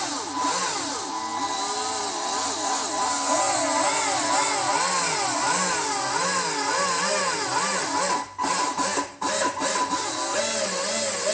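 A pair of 540-size electric motors run under a servo tester, their whine rising and falling again and again as the speed is swept up and down. The motors cut out briefly twice about three quarters of the way through, then pick up again.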